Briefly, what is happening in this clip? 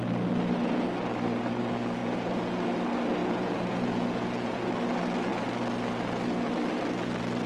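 Propeller airliner's piston engines droning steadily, a low, even hum with a faint pulsing beat.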